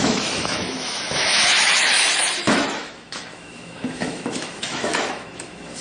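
Cardboard shipping box and a plywood cover panel being handled as the box is opened. There is a stretch of rough scraping and sliding, a sharp knock about two and a half seconds in, then a few lighter knocks.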